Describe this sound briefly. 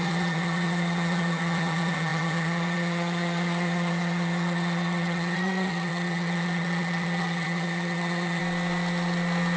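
E-flite Carbon-Z Cessna 150 RC plane in flight, its brushless electric motor and propeller giving a steady whine.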